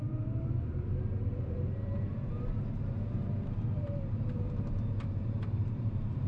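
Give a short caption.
Case IH tractor engine running steadily under load while pulling a disk harrow.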